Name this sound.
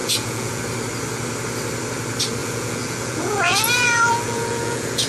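cat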